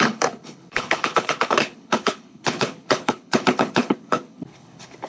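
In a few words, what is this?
power tool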